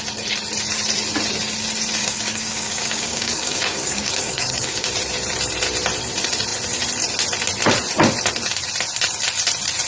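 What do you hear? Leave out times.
Food frying in a hot pan: oil sizzling and crackling steadily.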